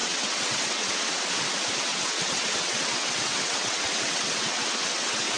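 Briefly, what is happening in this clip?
Steady, even static-like hiss from the recording itself, with no other sound standing out.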